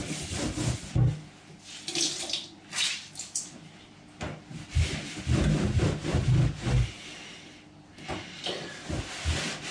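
A cloth rubbing and wiping over a kitchen sink and worktop in irregular scrubbing strokes, with a few brief pauses.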